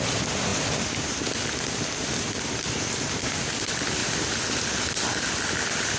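Open wood fire of burning sticks crackling steadily, with a few sharp pops, the loudest about four and a half seconds in.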